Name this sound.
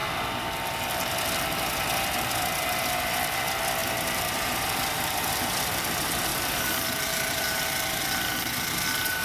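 polishing machine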